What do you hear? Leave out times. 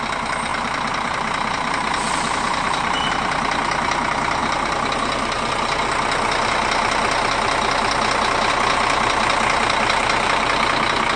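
Scania P410 tractor unit's diesel engine idling steadily.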